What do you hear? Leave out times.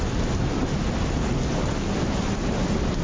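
Heavy rain pouring down steadily.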